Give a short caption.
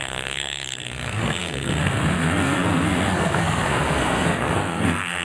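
Motocross dirt bike engine revving, its pitch wavering up and down as the throttle is worked through the sand.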